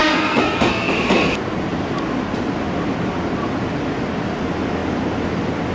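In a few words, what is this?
electric train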